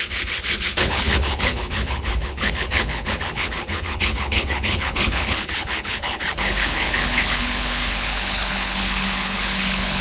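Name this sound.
sanding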